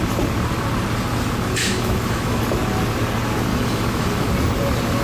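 Steady hum of factory machinery and ventilation, with a single sharp click about one and a half seconds in.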